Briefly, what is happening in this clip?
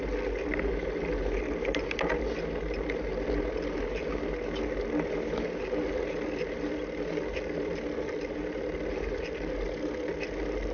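Steady road and wind noise from a road bicycle climbing slowly, picked up by a camera mounted on the bike.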